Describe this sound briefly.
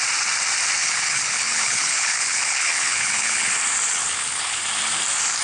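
Masala-coated puti fish sizzling loudly in hot mustard oil in a kadai, just tipped into the pan and turned with a metal spatula.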